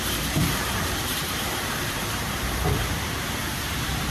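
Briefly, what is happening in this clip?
Automatic car wash running: a steady hiss of spraying water.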